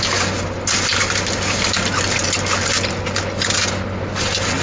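Aluminum foil burger wrapper crinkling and crackling in irregular bursts as it is handled, over a low steady hum.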